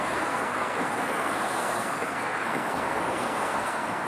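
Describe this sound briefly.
Steady hiss of road traffic passing on the bridge roadway, an even wash of tyre noise with no single vehicle standing out.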